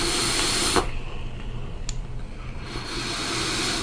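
Air hissing through the open air holes of a Velocity rebuildable atomizer on a vape mod as it is drawn on: one hiss about a second long at the start and a second one near the end.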